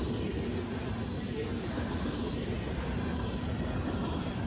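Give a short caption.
Covered hopper cars of a Union Pacific freight train rolling past, a steady rumble and clatter of steel wheels on the rails.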